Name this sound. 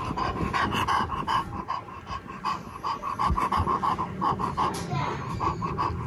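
dog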